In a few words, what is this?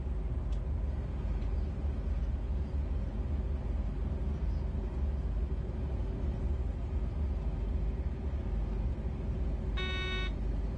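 locomotive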